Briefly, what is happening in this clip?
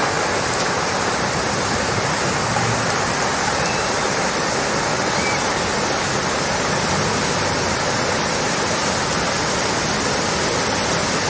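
Muddy floodwater rushing through and over a concrete culvert.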